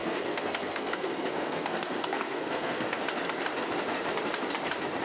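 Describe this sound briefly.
R62A subway train on the 7 line running past on elevated track. Its wheels and rails make a steady rushing noise, with rapid clickety-clack over the rail joints.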